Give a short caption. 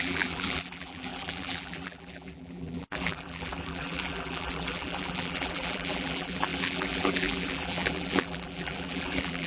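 Battery-powered Plarail Advance toy Shinkansen trains running on plastic track: a steady whirring rattle of their small motors and wheels.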